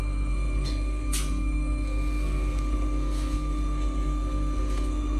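MAN Lion's City hybrid city bus running steadily: a constant low rumble with a steady hum and a thin high whine that stay level in pitch. A short sharp hiss or click comes about a second in.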